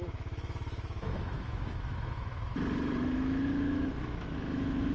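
Royal Enfield Continental GT 535's single-cylinder 535 cc engine running just after start-up, its low pulsing beat changing about a second in, then holding a steady, higher note from about three seconds in.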